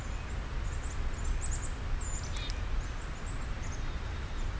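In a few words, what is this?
bird chirps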